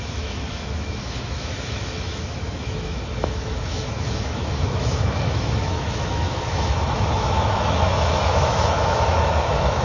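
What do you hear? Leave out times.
Jet engine noise from Boeing 737 airliners on a rain-soaked runway, steady for most of the time.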